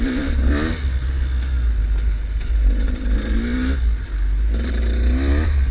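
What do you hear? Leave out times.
Enduro dirt bike engine revving up and easing off again and again while ridden along a trail, heard from the bike itself, over a heavy low rumble.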